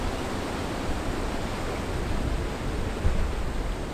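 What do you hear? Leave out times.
Water rushing over a river weir and through its sluice gates: a steady wash of noise.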